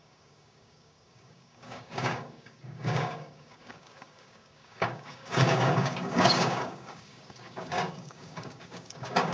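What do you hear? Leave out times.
Rattlesnake rattling in stretches of steady buzzing, with muffled voices in between.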